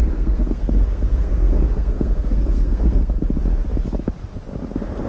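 Wind buffeting the microphone: a heavy low rumble with irregular crackling through it, easing slightly near the end.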